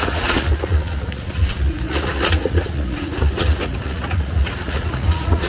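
Large fresh banana leaves rustling and crackling as they are handled and pressed into place against the leaf wall, with many small crisp clicks.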